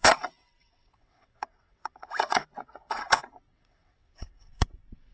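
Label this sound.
air rifle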